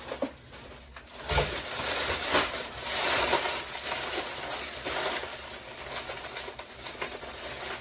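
A plastic shopping bag of instant ramen packets rustling and crinkling as it is pushed down into a cardboard box, with a thump about one and a half seconds in.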